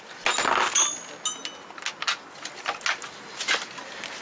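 Sharp metallic clicks and clinks as steel drill bits and chisels are handled and fitted into the chucks of Makita rotary hammers, about seven separate clicks with a brief high ring from the steel about a second in.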